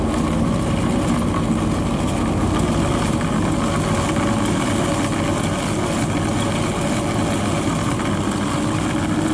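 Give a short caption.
Excavator engine and hydraulics running steadily, driving a chain trencher attachment that digs soil in the trench beside a pipe.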